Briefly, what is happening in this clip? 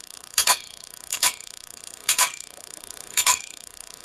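Hammer striking a steel center punch on aluminum plate.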